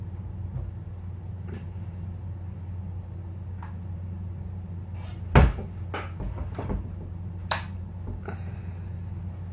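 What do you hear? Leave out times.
Scattered scratches, clicks and a few sharp knocks of a wood mouse moving about inside a small wooden feeder box.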